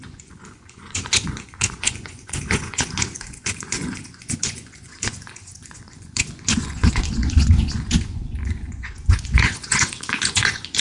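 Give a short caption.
British Shorthair cat chewing cubes of raw beef: wet, clicking chews and smacks in runs, with short pauses between mouthfuls.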